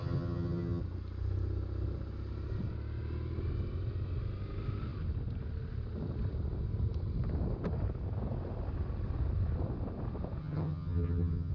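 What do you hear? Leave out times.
BMW R1150RT motorcycle's boxer twin engine running as the bike rides along, mixed with wind rushing over the microphone and tyres hissing on the wet road.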